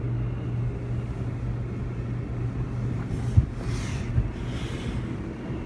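Steady low hum of room noise in a darkened nursery. About halfway in there are two soft bumps and a brief rustle.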